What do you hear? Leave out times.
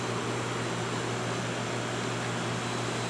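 Pool heat pump running steadily: an even fan rush over a low electric hum.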